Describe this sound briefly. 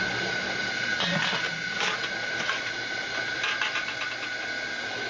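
Electric kudzu-root juicing machine running steadily with a high, even whine as it grinds the roots.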